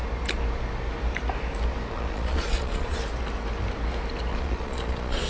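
Steady low rumble of street traffic, with a faint steady hum and scattered small clicks and smacks of eating close to the microphone.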